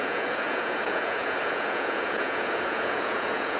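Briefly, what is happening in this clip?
FM radio static: a steady hiss from a Sihuacon R-108 portable receiver's speaker, tuned to an empty frequency around 64 MHz where no station is received.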